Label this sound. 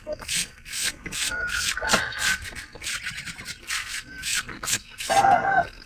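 floor cleaning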